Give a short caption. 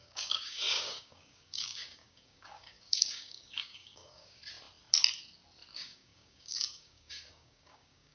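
Close-up mouth sounds of a person eating rice and egg curry with her hand.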